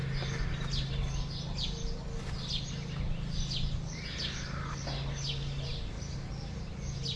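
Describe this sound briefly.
Small songbirds chirping in quick, repeated notes, over a low steady hum.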